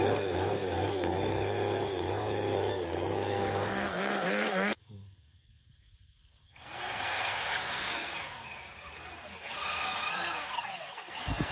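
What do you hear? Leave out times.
Electric hand planer shaving a wooden block.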